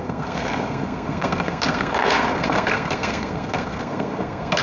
The Metronome in Letna Park is a topsy-turvy pendulum, enthroned over and giving a pace to the city. When in this place they started blowing up a large row of soviet leader statues, one at a time, the free space was quickly seized by skateboarding youth. And the Metronome goes swinging on and on.